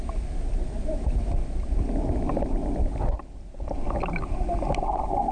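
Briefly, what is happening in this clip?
Muffled underwater sound of water moving around a submerged camera: a continuous low rumbling and gurgling.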